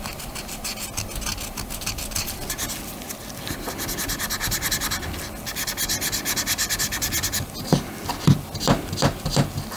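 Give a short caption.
Cotton swab scrubbing the Minolta AL-F rangefinder's metal cover plate: soft, irregular scratching and rubbing with light ticks.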